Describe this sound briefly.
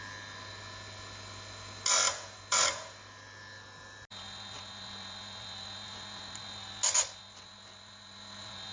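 Electric bench chainsaw-chain sharpener with its motor running steadily, its grinding wheel brought down onto one cutter tooth after another.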